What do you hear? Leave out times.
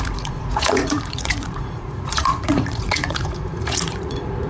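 Hands squeezing and pressing clear slime, making a string of sharp wet clicks and pops.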